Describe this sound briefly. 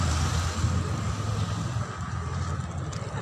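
Road traffic going by.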